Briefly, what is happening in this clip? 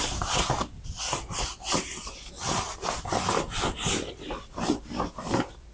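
Bare hands patting and rubbing down the legs of denim jeans: faint, irregular soft brushing and light pats, close to the microphone.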